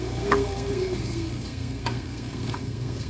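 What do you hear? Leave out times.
Pork belly sizzling in a small frying pan as it is stir-fried with chopsticks, the chopsticks clicking and scraping against the pan now and then.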